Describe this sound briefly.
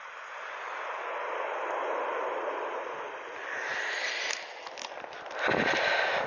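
Steady rustling hiss of breeze on the microphone, growing a little louder.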